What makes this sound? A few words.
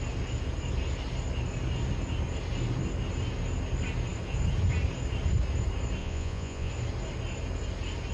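thunder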